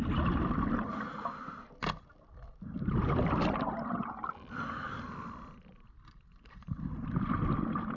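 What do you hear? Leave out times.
Underwater sound of a diver.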